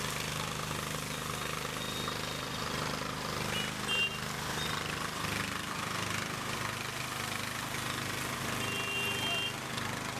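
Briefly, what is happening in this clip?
Busy roadside: people talking over a steady engine hum.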